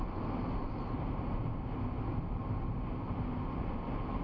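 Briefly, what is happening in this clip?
Steady road and engine noise inside a car cruising at motorway speed, picked up by a dashcam's built-in microphone.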